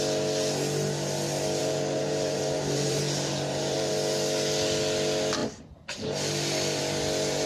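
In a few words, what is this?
pressure washer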